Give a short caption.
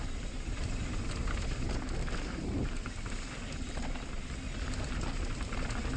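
Mountain bike riding fast down a dirt trail: wind buffeting the camera microphone over the tyres rolling on dirt, with occasional knocks and rattles from the bike over bumps.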